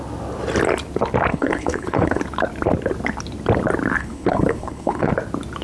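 A person gulping a canned drink down in big swallows, about two a second, close to a lapel microphone.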